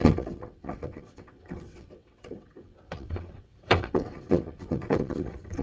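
Scattered light knocks and scrapes of a power cord plug being forced into a tight socket under a massage chair's base, the plug and cord bumping against the plastic housing, loudest about half a second and about three and a half seconds in.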